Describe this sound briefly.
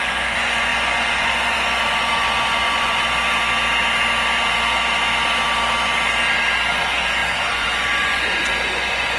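Handheld electric heat gun running, shrinking heat-shrink tubing over a soldered wire joint: a steady fan whine over the rush of hot air.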